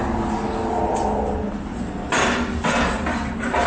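Kitchen handling clatter at a granite counter: two sharp knocks about half a second apart just past the middle, and a smaller knock near the end, over a faint steady hum.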